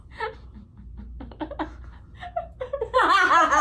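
Two young women laughing: quiet, breathy giggles at first, then much louder laughter from about two and a half seconds in.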